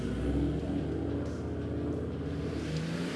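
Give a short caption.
Four-wheel-drive utes, Toyota 79 series LandCruisers and a Nissan Patrol, climbing a steep rutted dirt hill one after another, their engines working under load and revving up and down as they crawl up.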